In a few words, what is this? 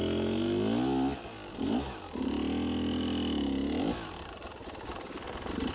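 motorcycle engine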